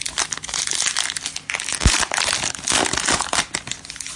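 Foil trading-card pack crinkling and tearing as it is ripped open by hand, in loud crackly bursts, with a dull thump about two seconds in.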